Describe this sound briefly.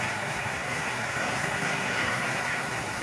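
Eurocopter EC135 air-ambulance helicopter running on the ground with its rotor turning: a steady turbine whine over the rotor noise.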